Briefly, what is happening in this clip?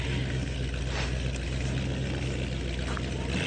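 An old car's engine running steadily at idle, with voices calling in the background.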